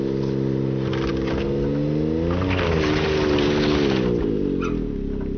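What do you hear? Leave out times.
Ski-Doo snowmobile with a three-cylinder four-stroke Rotax 900 ACE engine running at low speed as it is driven up onto a trailer.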